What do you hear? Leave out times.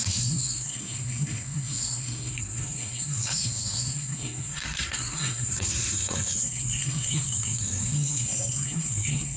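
Insects chirring in a steady, high-pitched drone, with a dozen or so short sharp clicks scattered through it.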